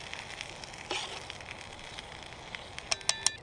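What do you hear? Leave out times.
Pancake batter sizzling in a hot pan over a crackling wood fire.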